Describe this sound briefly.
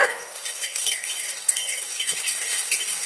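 Pack of Basset Bleu de Gascogne hounds baying on the trail of a hare.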